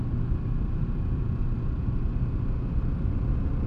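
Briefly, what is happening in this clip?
Kawasaki Ninja 650's parallel-twin engine running steadily as the motorcycle cruises, over a constant rush of wind and road noise.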